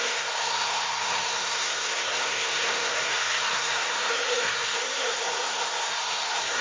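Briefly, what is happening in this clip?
Home-built CNC router's spindle running with a steady high whine as its router bit cuts the bevel pass into a masonite sheet, with shorter, higher whines coming and going as the machine's axes move.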